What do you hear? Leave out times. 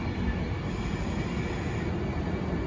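An Avanti West Coast electric train running past a station platform: a steady rumble of wheels on rail and running gear.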